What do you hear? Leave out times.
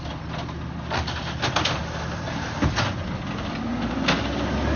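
Peterbilt 320 automated side-loader garbage truck with its natural-gas engine running steadily.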